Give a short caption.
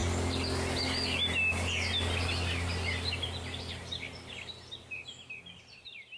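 Small birds chirping and singing over a low, steady hum.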